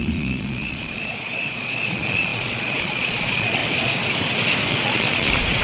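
Crickets chirring steadily in a high, slightly pulsing trill, as a low rumble fades out in the first second. A short click comes right at the end.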